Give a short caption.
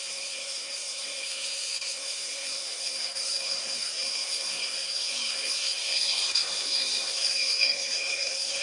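Scroll saw running and cutting a thin wooden bracket, with a dust extractor running alongside.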